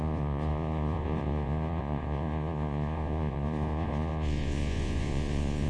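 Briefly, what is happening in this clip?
Russian attack helicopter in flight, heard from a fuselage-mounted camera: steady rotor and engine noise with wind rush, broken by sharp weapon blasts as it fires on targets.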